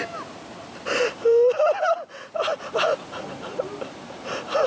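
Short bursts of voices shouting and yelping without clear words, with the loudest yell about one and a half seconds in and more near the end.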